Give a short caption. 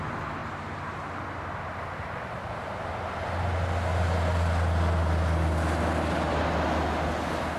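Scania R500 trucks with V8 diesel engines driving past one after the other: a deep, steady engine note with tyre noise.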